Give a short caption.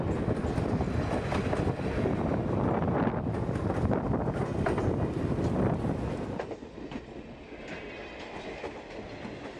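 Passenger cars and a caboose of the Pere Marquette 1225 steam excursion train rolling past close by, wheels clacking over the rail joints.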